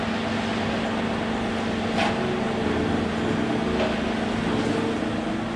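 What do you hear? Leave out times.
Forklift engine running steadily with a constant hum, with a couple of short knocks from the load being handled.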